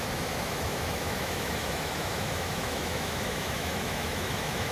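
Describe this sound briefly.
Shallow mountain stream running over rocks and boulders.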